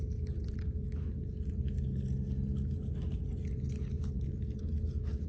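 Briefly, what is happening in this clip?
Miniature pinscher chewing and licking grass close to the microphone: irregular small crunches and clicks over a steady low rumble.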